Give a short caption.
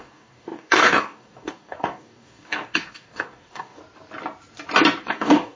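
The upper half of a Honda K-series transmission's aluminium case being fitted over the gear shafts and tapped down onto the lower half: scattered metallic knocks and clinks.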